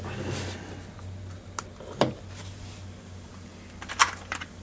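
Light clicks and taps from a hand handling a nanoVNA on a tabletop: two single clicks about two seconds in and a quick cluster of clicks a little after four seconds, over a low steady hum.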